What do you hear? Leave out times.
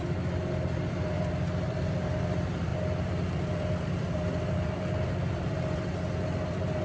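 John Deere 5045E tractor's three-cylinder diesel engine running steadily at working speed while pulling and driving a John Deere MX8 rotary cutter through tall growth. A steady whine runs over the low engine drone.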